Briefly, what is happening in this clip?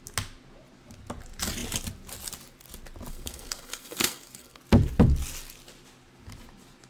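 Hands handling a shrink-wrapped cardboard trading-card box: scattered clicks and rustles of the plastic wrap.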